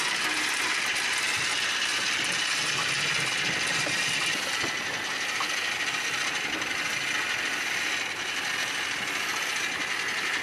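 Toy locomotive's small electric motor and plastic gears whirring steadily as it runs along plastic track, driven by a candle-heated thermoelectric generator. A sharp click comes just after the start, and the sound cuts off suddenly near the end.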